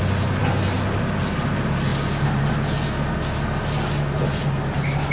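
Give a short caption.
A short-handled grass broom sweeping spilled grain across the floor.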